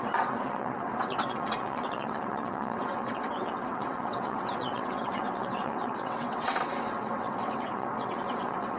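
Metal wire exercise-pen panels clanking as they are lifted and set in place: a sharp knock about half a second in and a louder one near seven seconds, over a steady run of faint high chirps and squeaks.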